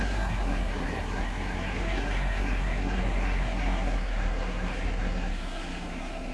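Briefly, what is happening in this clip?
TYM compact tractor's diesel engine running, its drone swelling and easing several times as the front-loader grapple lifts and sets down a log.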